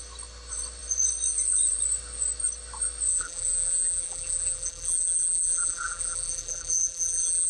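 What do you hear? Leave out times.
Calipers' steel jaws rubbing on an ebony pen blank on the lathe, making a high, uneven squeak that swells and fades, with a few short lower chirps. A faint steady hum runs underneath.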